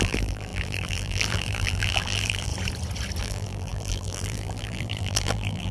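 A dog wading through shallow water, the water moving and sloshing around its legs, over a steady low rumble.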